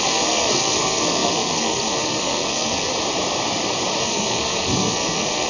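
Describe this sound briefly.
Waterfall pouring down a rock face, with the water below splashing over stones: a steady, even rush of water.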